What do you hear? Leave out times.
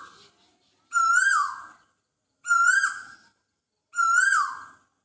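A bird calling.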